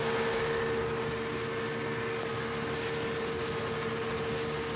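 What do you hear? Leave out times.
Dive boat's engine running at a steady speed under way: a constant, unchanging hum over a steady rush of wind and water.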